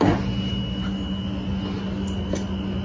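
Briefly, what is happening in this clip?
Car driver door being opened.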